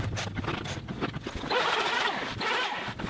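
A quick run of irregular knocks as loose, partly cut wood pieces are knocked off the top edge of a log, followed by two loud rasping bursts, each under a second long.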